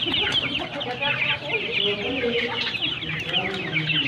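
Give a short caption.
A crowded flock of young heritage chickens in crates calling constantly: a dense chorus of many short, high, falling peeps, mixed with lower clucks.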